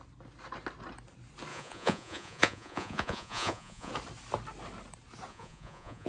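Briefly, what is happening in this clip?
Rustling and scattered sharp clicks and snips of flower stems and foliage being handled on a work table, over a low steady room hum.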